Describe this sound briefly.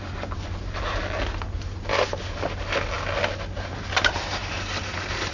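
Shiny black patent thigh-high boot rustling and crinkling in irregular bursts as its shaft is gathered up and a bare foot is worked into it, over a steady low hum.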